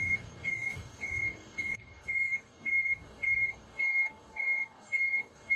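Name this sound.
truck beeper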